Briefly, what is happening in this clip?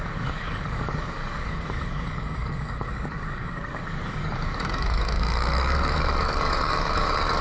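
Blackhawk paramotor's two-stroke engine and propeller running steadily in flight.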